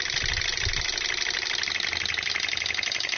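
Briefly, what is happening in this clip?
Small hot-air Stirling engine kit running at speed, its flywheel and piston linkage making a rapid, even mechanical ticking.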